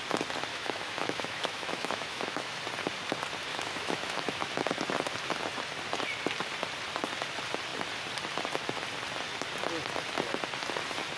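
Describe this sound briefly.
Steady rain falling through tree foliage, a constant hiss with many sharp taps of single drops landing close by.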